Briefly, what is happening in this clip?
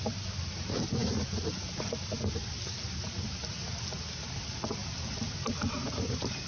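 Outdoor wind on the microphone: a steady low rumble with a faint high hiss, dotted with scattered light clicks and crackles.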